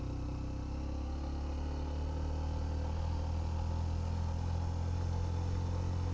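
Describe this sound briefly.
Motorcycle engine running steadily while the bike is ridden.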